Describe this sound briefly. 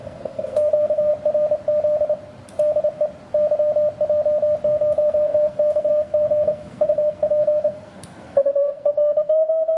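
Morse code (CW) from an amateur HF transceiver on the 17-metre band: a single steady tone keyed on and off in fast dots and dashes over a hiss of band static.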